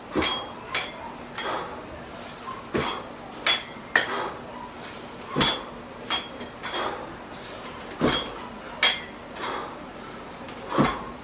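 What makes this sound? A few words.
dumbbell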